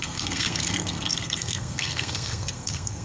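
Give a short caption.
A quick, irregular run of sharp clicks and clinks from hard snail shells knocking together as they are handled.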